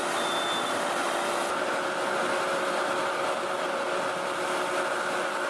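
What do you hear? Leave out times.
Heavy rocket-launcher trucks' engines running steadily, a continuous mechanical drone with faint steady whining tones. The sound changes abruptly several times.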